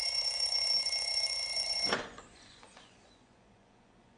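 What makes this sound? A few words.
alarm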